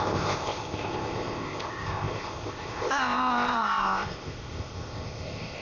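Small waves washing onto a sandy shore, with wind rumbling on the microphone. A voice calls out briefly about two seconds in, then a louder, high-pitched call lasting about a second follows.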